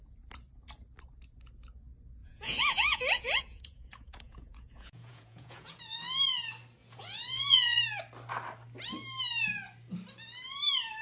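Domestic cat meowing five times in a row, about a second apart, each meow rising then falling in pitch. Earlier come a few faint clicks and one shorter wavering call. Near the end there is a sudden burst of rushing noise.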